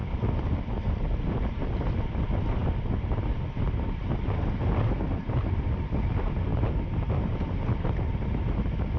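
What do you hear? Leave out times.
Wind buffeting the microphone over the steady rumble of a vehicle under way at speed, with a faint steady whine above it.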